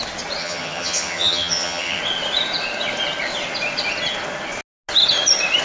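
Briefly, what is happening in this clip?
Birds singing and chirping over a faint outdoor hiss.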